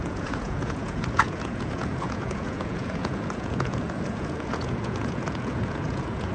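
Steady rain with drops ticking on hard surfaces, and one louder sharp tick about one and a half seconds in.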